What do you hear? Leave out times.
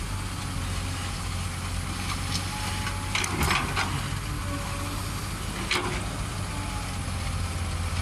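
Diesel engines running at idle.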